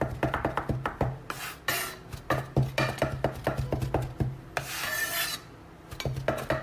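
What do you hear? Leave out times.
Metal and plastic bench scrapers chopping cold butter into flour on a countertop, cutting it in for tart pastry.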